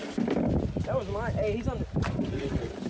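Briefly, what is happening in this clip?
Indistinct talk from several people, with a few sharp clicks in between.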